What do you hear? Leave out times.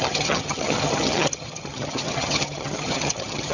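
Wind rushing over the microphone of a handlebar-mounted camera on a moving road bike.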